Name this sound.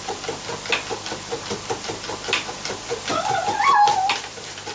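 cat wheel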